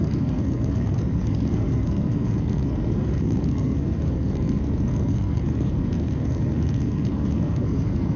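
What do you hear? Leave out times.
Cabin noise of a Boeing 737-800 on its takeoff roll, heard from a window seat over the wing: its CFM56-7B turbofans at takeoff power and a steady, loud low rumble as the airliner speeds down the runway.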